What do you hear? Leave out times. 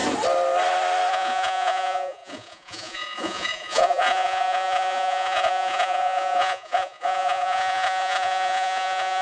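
Canadian National No. 89, a 2-6-0 steam locomotive, blowing its steam whistle in three long blasts, the last dropping lower in pitch before it stops. Under and after the whistle comes the steady rhythmic chuff and hiss of its exhaust as it runs.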